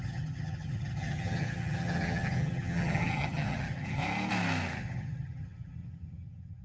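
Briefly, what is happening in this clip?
Chevy C10's small-block 350 V8 running through its dual exhaust.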